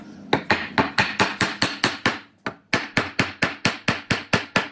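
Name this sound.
hammer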